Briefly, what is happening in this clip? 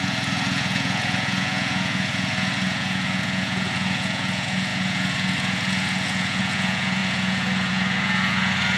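Riding lawn mower's engine running steadily while it cuts grass.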